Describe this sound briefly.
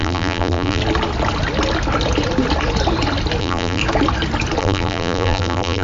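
Steady trickle of water from a pipe outlet falling into a garden pond.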